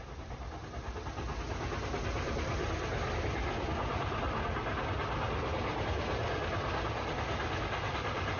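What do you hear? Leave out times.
Reading & Northern steam excursion train, double-headed by locomotives 2102 and 425, rolling past on the rails with a steady clatter of wheels over rail joints.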